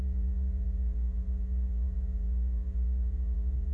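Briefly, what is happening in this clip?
Steady low electrical hum with a stack of fainter overtones above it, unchanging, with nothing else heard.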